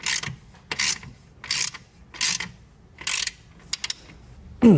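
Hand ratchet wrench being worked in short strokes on a rear suspension nut, each back-swing giving a quick burst of ratchet clicks, about one every three quarters of a second. Near the end comes a short, louder sound falling in pitch.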